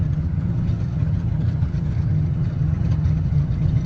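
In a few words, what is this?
jet engine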